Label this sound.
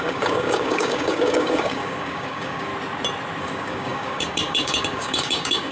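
hand blender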